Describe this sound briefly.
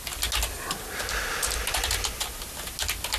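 Typing on a computer keyboard: quick runs of keystrokes with short pauses between them as a terminal command is entered.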